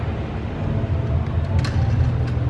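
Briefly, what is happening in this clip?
A steady low rumble of engine or traffic noise, with a few light clicks of a plastic toy wheel loader being handled.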